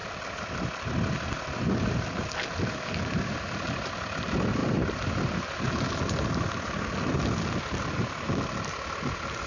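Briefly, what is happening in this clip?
Iveco flatbed truck's diesel engine running at low revs as the truck reverses slowly, with uneven low gusts of wind buffeting the microphone that come and go.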